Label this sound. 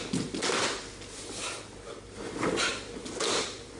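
karate kata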